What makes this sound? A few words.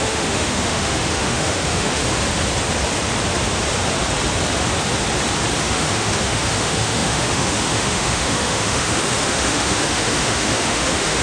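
rushing noise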